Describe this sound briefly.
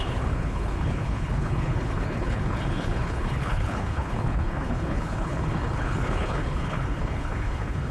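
Steady rush-hour traffic noise of many motorbikes and cars running through a busy intersection.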